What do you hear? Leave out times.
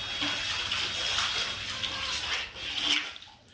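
Floodwater being scooped off a concrete floor with a plastic scoop and tipped into a plastic bucket.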